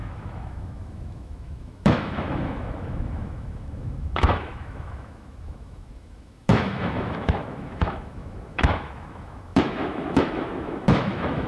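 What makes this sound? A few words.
fireworks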